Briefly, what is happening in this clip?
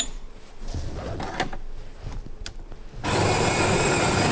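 Jura bean-to-cup coffee machine at work.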